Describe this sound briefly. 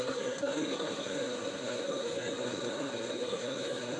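Metal lathe running steadily while a twist drill in the tailstock bores into the center of a spinning steel bearing cap, cutting off curled chips. This is the center hole for the cap's 3/4-16 threads.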